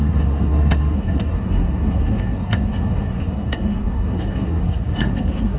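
Small spoon stirring pudding in a miniature steel pot, its edge clicking and scraping against the pot's side in irregular light ticks. A soft low thump near the end.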